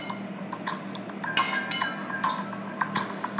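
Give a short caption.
Metal spoon scraping and clinking against a metal pan while spooning juices over a whole chicken, with a few sharper clinks scattered through.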